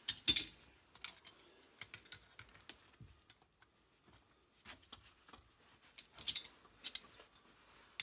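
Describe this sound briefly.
Metal wrenches clinking and scraping on brass pipe fittings as the fittings are worked and tightened.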